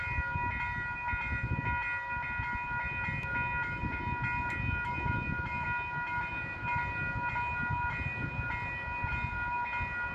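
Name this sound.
level crossing bell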